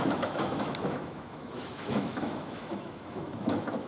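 A sharp knock, followed by low rumbling and rustling handling noise with a few small knocks.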